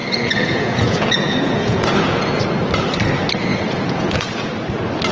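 Badminton rally: sharp racket hits on the shuttlecock, several times, with short shoe squeaks on the court mat, over a low steady murmur from the hall.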